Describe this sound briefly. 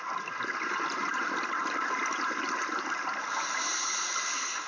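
A scuba diver breathing through a regulator.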